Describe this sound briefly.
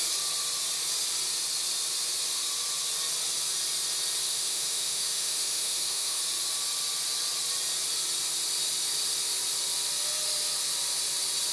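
Small electric motors and propellers of an AVATAR YD-711 toy quadcopter whining.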